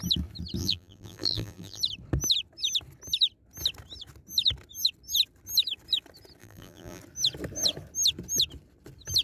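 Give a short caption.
Baby chicken chicks peeping continuously.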